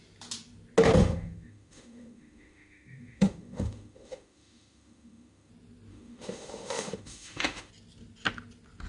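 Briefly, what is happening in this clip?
Handling noise from a smartphone and its packaging on a table.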